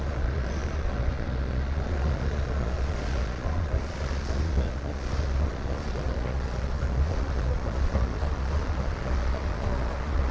essen, rathaus galerie, moving stair case
driving upwards into the gallery with the moving staircase
Projekt: Klangpromenade Essen -
social ambiences and topographic field recordings